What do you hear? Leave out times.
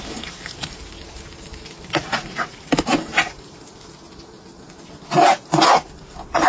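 Metal spoon scraping against a frying pan in short, rasping strokes as chips and baked beans are scooped out and served. There are about five bursts of scraping with quiet pauses between them.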